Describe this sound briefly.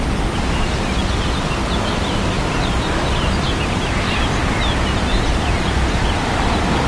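Outdoor ambience.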